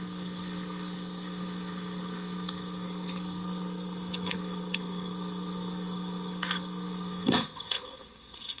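Sony TC-105A reel-to-reel tape recorder's transport running with a steady low motor hum, the tape counter winding down, with a couple of light ticks. About seven and a half seconds in, a loud mechanical clunk stops the motor, followed by a few small clicks.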